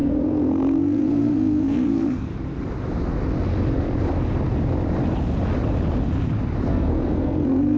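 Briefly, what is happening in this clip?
Motocross dirt bike engine heard close up from on the bike, revving up and down as the rider accelerates through the gears.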